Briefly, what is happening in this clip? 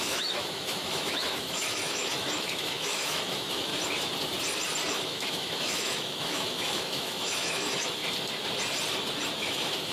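Automated lens-assembly inspection machine running: a steady hiss with rapid, irregular small clicks and clatter from its moving mechanisms.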